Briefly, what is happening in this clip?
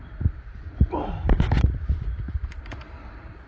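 Irregular low thumps of footsteps.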